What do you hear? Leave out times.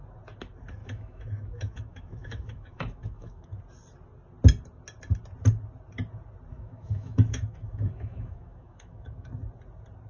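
Small metal parts of a brass Stirling engine model kit being handled and screwed together: irregular clicks, taps and light scrapes of metal on metal as a screwdriver turns small screws into the frame.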